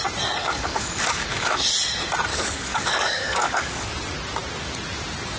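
Close handling of small camping gear or packaging by hand: a quick series of clicks, crackles and rustles that stops about four seconds in.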